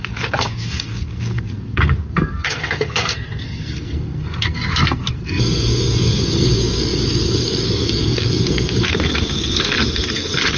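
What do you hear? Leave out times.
A few sharp clicks and knocks of handling.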